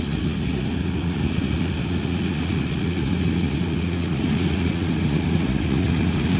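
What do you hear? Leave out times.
Kubota combine harvester running steadily as it cuts rice, its engine hum growing louder as it comes closer.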